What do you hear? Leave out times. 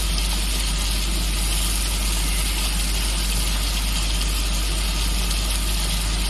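Onion paste and ginger-garlic paste frying in hot oil in a pan: a steady sizzle, with a steady low hum underneath.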